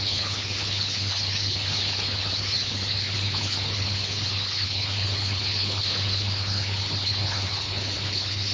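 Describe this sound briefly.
Steady outdoor background: a constant low hum under a constant high, hissing band, with a few faint clicks.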